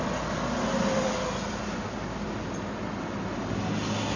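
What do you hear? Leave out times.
Steady rushing, rumbling noise with a faint low hum.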